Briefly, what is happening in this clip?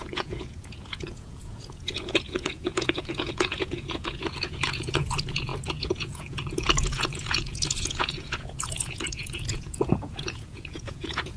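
Close-miked mukbang eating sounds: wet chewing and slurping of spicy seafood noodles, with crisp crunching bites.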